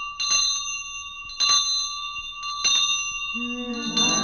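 School bell ringing, struck about once a second, each stroke ringing on into the next. A babble of voices starts near the end.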